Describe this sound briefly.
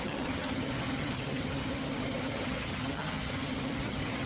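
Steady hiss of flux-cored arc welding equipment on steel plate.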